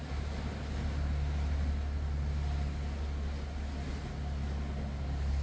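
A tour boat's engine drones steadily with a few constant low tones, under an even rush of wind and water.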